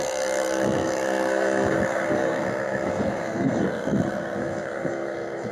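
A motor engine running steadily at a constant pitch, with irregular low thumps of wind on the microphone.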